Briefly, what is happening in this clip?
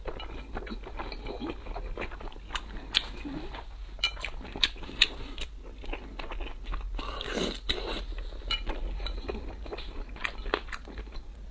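Close-miked chewing of soft braised pork belly: a steady run of short wet mouth clicks and smacks.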